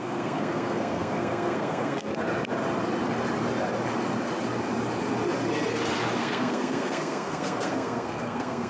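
A steady mechanical hum with a few faint clicks. It starts suddenly after a moment of silence.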